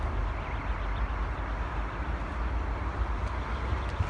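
Steady low outdoor rumble with an even hiss, with no distinct events: wind buffeting the phone's microphone.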